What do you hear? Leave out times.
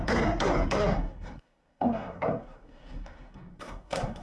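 Wooden knocks and clatter from kitchen cabinet carcasses being worked on and handled.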